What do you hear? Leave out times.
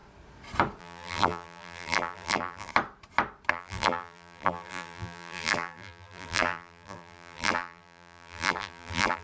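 A chef's knife slicing zucchini into long strips on a wooden cutting board.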